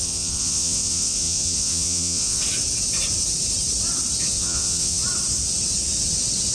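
Crow giving three short caws about half a second apart, after two brief raspy sounds, over a steady high-pitched hiss.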